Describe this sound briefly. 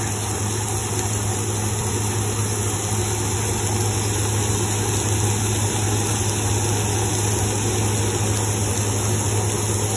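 A steady low hum with a constant hiss over it, unchanging throughout.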